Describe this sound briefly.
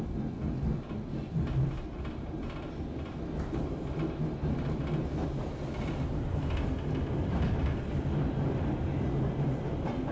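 Stockholm Metro C6 subway train running on the line, heard from inside the car.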